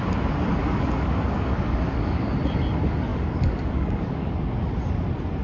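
Steady urban ambience: distant road traffic hum, with wind rumbling on the microphone.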